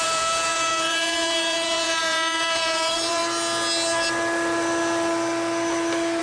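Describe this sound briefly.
Table-mounted wood router switched on, its motor spinning up to a steady high whine.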